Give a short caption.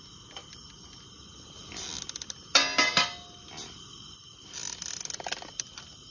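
Irregular sharp clicks and knocks, some in quick clusters.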